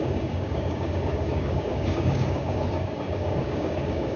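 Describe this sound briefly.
Passenger train running at speed, heard from inside the coach: a steady low rumble of wheels on rails.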